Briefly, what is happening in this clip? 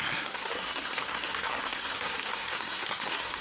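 Heavy rain pattering on a tent's fabric, heard from inside the tent as a steady hiss.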